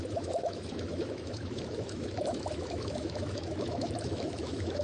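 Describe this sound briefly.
Water bubbling and dripping in separate gurgling plops.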